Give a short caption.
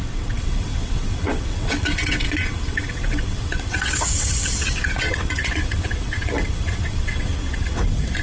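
A metal drink bottle being handled and drunk from.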